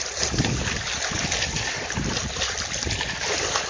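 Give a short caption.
Outdoor wind and moving water, with wind buffeting the microphone.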